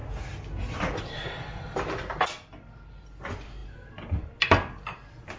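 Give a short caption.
Bottles and kitchen things being handled and set down on a countertop: a handful of separate knocks and clunks.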